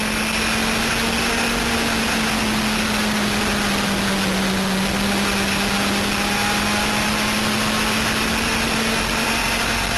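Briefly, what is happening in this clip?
Twin 100cc two-stroke engines of a B-Stock laydown enduro kart running hard at high revs, heard loud from on board.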